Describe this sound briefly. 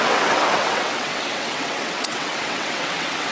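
Steady rushing noise of running water.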